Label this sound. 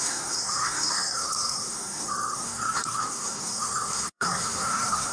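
insects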